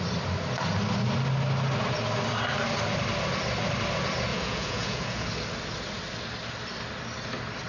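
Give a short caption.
City street traffic: motor vehicles running and passing.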